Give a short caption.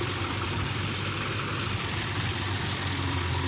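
Diesel engines of a JCB 3DX backhoe loader and a John Deere 5050D tractor running steadily at low speed.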